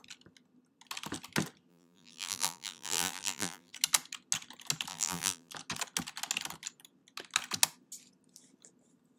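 Typing on a computer keyboard: quick runs of keystrokes with short pauses between them, stopping about eight seconds in.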